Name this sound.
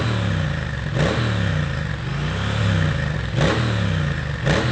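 motorcycle exhaust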